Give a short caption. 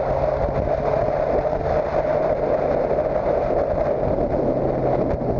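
Motorcycle engine and exhaust under way at road speed, the note rising and falling with the throttle.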